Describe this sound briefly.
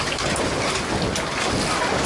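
Seaside wind buffeting the microphone over washing waves: a dense rush full of short crackles.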